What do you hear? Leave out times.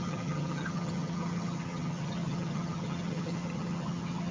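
Steady low hum of aquarium equipment, running evenly with no change.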